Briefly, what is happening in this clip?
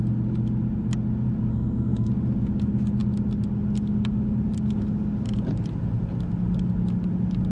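A car engine running with a steady low hum, its pitch drifting slowly up and down as the revs change, heard from inside the vehicle's cabin. A few faint clicks are scattered through it.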